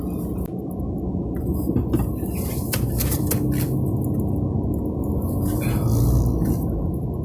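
Car interior noise while driving slowly: a steady low engine and road hum, with scattered light clicks and rattles from the cabin, the sharpest about one and a half seconds in.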